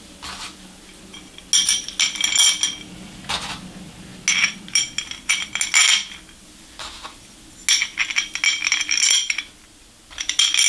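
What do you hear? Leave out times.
Steel M5 button-head bolts clinking against a metal plate and against each other as they are handled and dropped through its holes. The clinks come in five or six short clusters of bright metallic clicks.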